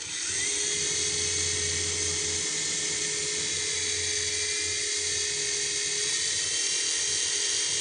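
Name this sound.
toy helicopter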